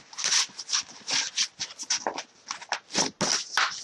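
Hands handling and shuffling flat plastic stamp-set packages: a string of irregular light rustles, slides and clicks, loudest near the end.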